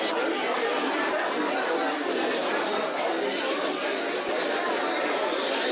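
Hubbub of many diners and staff talking at once in a restaurant and bar, with no single voice standing out, and a few sharp clinks.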